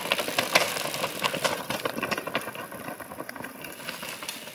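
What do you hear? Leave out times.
Mountain bikes descending a rocky trail: tyres crunching over stones and loose gravel, with frame and drivetrain clattering. It swells loud several times as riders pass close by.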